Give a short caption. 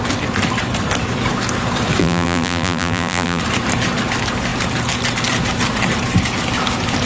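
A group of guinea pigs chewing hay and fresh leafy greens: faint, quick, overlapping crunching clicks with the odd louder crunch.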